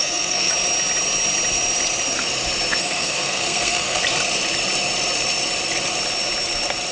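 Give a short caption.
Tap water running into a bathroom sink.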